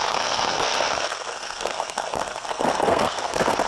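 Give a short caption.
Crackling and popping surface noise from a worn film print's optical soundtrack: dense, irregular clicks over a steady hiss and a faint low hum, heard during the countdown leader.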